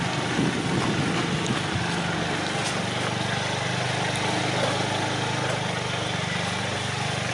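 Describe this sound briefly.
Small Honda Today 50cc four-stroke scooter engine running steadily.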